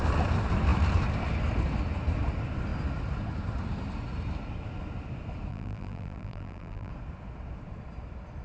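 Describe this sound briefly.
Peppercorn A1 Pacific steam locomotive 60163 Tornado and its coach passing close by on the rails.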